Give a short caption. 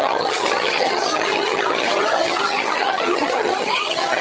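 Many people talking at once: the steady chatter of a busy crowd, no single voice standing out.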